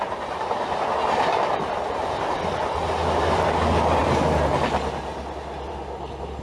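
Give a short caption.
A passenger train hauled by a WAP7 electric locomotive passing at speed.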